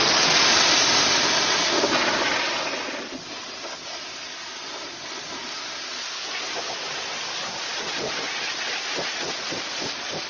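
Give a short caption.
Pressure washer jet blasting dried mud off a pickup's fender, wheel well and tire.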